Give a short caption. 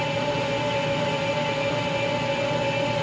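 Metal lathe running steadily with its chuck spinning, giving an even mechanical hum with a steady two-note whine from the machine.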